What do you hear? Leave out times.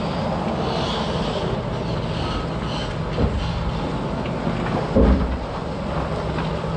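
Log truck's diesel engine running as the rig rolls slowly along a rutted dirt woods road.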